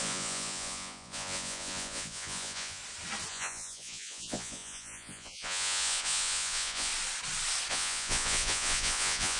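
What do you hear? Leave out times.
Cloth pad rubbed back and forth on wood, working oil into the grain, heard in several short stretches.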